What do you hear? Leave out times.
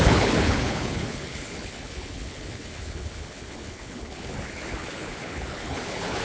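Small sea waves breaking and washing up over a sandy beach: a steady hiss of surf that swells into louder surges as each wave comes in.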